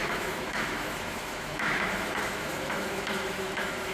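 Chalk tapping and clicking against a chalkboard while writing: irregular sharp ticks, about ten of them, the loudest about one and a half seconds in and just before the end.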